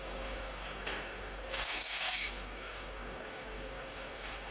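Sautéing at the stove: a short, loud burst of clatter and hiss about two seconds in as tomatoes go into the pan, over a steady low electrical hum.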